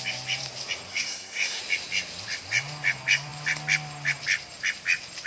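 Domestic ducks quacking in quick, short calls, several a second. Under them a low hum fades out about half a second in and swells back, rising in pitch, about two and a half seconds in.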